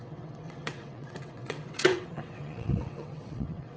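Clicks and knocks of hard plastic and tools being handled and set down on a desk, over a steady low hum. The loudest is a sharp click about two seconds in, followed by two duller knocks around the three-second mark.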